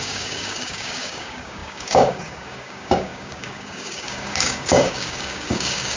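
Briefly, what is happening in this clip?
A cleaver chopping bok choy stems on a wooden chopping block.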